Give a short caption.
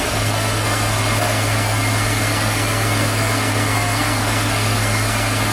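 A Tormach CNC lathe runs a hard-turning pass, a cubic boron nitride insert taking a thin cut on a hardened steel dowel pin.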